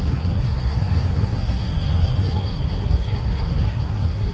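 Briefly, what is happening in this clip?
An insect trilling at a high pitch in rapid, even pulses without a break, with scattered short bird chirps over a low, steady background rumble.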